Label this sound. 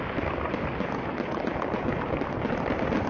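fireworks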